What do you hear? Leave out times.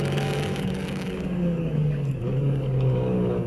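Ford Sierra RS Cosworth's turbocharged four-cylinder driven hard on a circuit, heard from inside the cabin: the engine note climbs through the gears and drops again under braking, over and over, with short hissing bursts now and then.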